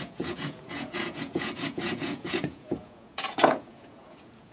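Small hand saw cutting through a thin dead branch in quick back-and-forth strokes, which stop after about two and a half seconds. A short, louder sound follows about a second later.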